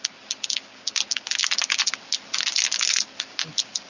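Plastic crinkling right at an open microphone on a video call: irregular clusters of sharp crackles, coming through as pretty heavy noise.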